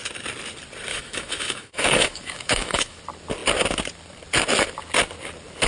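Ski boots crunching into snow, one step after another while walking uphill. After a faint first two seconds, about seven crunching steps come at uneven intervals of half a second to a second.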